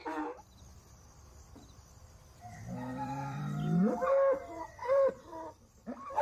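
A black bull mooing: one low call that rises in pitch about three seconds in, then two shorter calls. In the first half second, the end of a donkey's bray.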